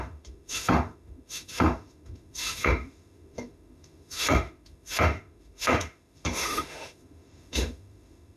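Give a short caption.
Kitchen knife chopping a peeled cucumber on a thick round wooden chopping board.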